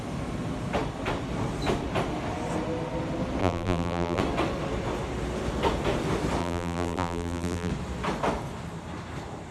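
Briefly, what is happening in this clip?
Kintetsu 6422-series electric train, its underfloor traction equipment renewed, pulling out.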